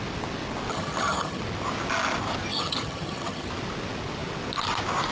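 Stiff cardstock pages of a handmade pop-up book being handled and turned: soft rustles, then two sharp snaps near the end as the page flips over, followed by a few light ticks.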